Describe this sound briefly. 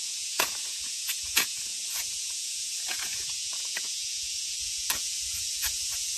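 Steady high-pitched outdoor hiss with scattered sharp clicks and snaps.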